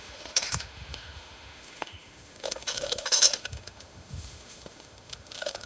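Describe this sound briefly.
Metal kettle handled over a campfire: scattered clinks and knocks of its lid and handle, and dry bits tipped into it from a basket.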